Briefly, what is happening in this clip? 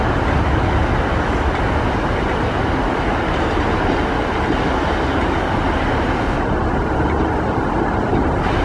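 Class 150 diesel multiple unit running slowly into the platform, its underfloor diesel engines running steadily, with a few sharp clicks of wheels over rail joints and points.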